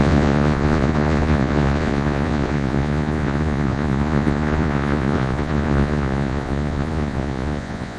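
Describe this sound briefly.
Small motorboat under way: its engine runs steadily and wind buffets the microphone.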